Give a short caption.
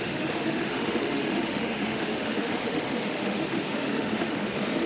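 JCB backhoe loader's diesel engine running steadily under load as the backhoe arm drags its bucket through cut tree branches.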